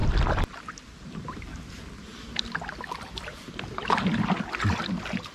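Wind buffeting the microphone, which cuts off abruptly under half a second in. After that come quiet small splashes and drips of water around a kayak gliding through duckweed toward the bank, with a few soft bumps near the middle.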